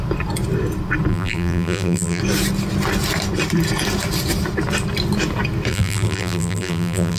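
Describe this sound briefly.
A person chewing a mouthful of creamy mushroom salad, with many faint clicks of a metal fork against a plastic tub.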